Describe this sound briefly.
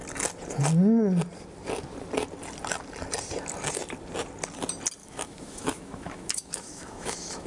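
Close-miked eating: crunching and chewing of spicy som tam salad and crisp fresh lettuce, with many small crisp bites and wet mouth sounds and spoon and fork scraping and clinking.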